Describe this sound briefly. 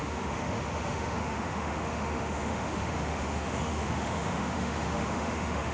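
Steady highway traffic noise from cars on a busy expressway, an even wash with no single vehicle or event standing out.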